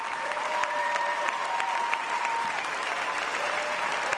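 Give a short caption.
Large audience applauding steadily, a dense patter of many hands clapping, with a few long held tones over the clapping.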